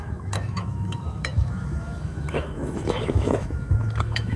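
People eating: chewing, with light clicks and clinks of metal spoons against bowls and plates scattered through, over a low steady hum.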